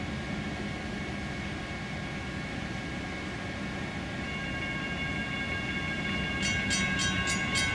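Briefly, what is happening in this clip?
Approaching passenger-train locomotives sounding their horn.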